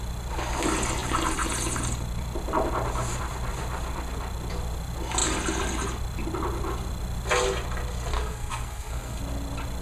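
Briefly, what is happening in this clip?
A person sipping and tasting white wine.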